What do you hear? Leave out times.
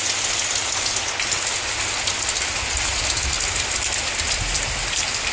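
Steady rain falling on wet ground and puddles, with many sharp drops splashing through it.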